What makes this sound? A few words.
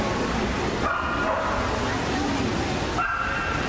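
dog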